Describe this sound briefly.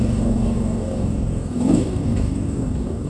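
Kawasaki Vulcan 800's V-twin engine running under way.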